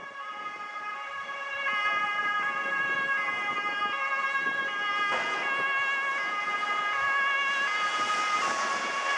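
Emergency-vehicle two-tone sirens, their pitch switching back and forth about every half second.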